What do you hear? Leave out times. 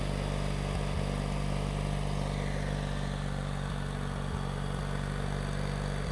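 Simplicity Sovereign garden tractor's engine idling steadily.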